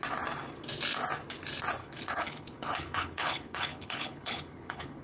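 Steel spoon scraping and tapping inside a small pan as roasted coriander seeds, cumin and dry red chillies are scraped into a plastic mixer jar: a run of faint, short scrapes and clicks.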